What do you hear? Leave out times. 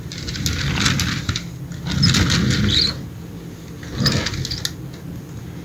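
Plastic Lego Technic gears and axles clicking faintly and irregularly as the crane's mechanism is turned by hand to raise the boom.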